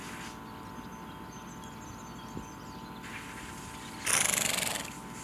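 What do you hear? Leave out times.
A machine's motor running steadily with a low hum.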